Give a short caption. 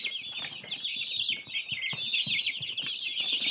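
A brood of newly hatched chicks peeping all at once: dense, continuous, high-pitched chirping with no break, over faint scuffing clicks.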